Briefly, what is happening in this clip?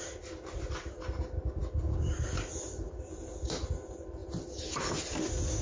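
Pages of a spiral-bound coloring book being handled and turned: on-and-off paper rustling and rubbing with scattered soft knocks, over a faint steady hum.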